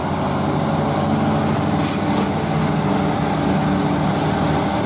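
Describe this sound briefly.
Loaded Mitsubishi Canter dump truck's diesel engine labouring up a steep hill, growing louder as it nears, with a thin high whistle above the drone.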